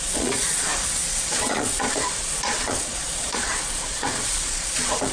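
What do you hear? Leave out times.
Wooden spatula scraping and knocking against a stone-coated nonstick wok as fish maw with egg and scallions is stir-fried.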